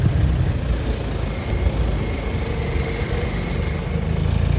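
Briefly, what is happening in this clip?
Steady street traffic: nearby vehicle engines running, heard as a continuous low rumble.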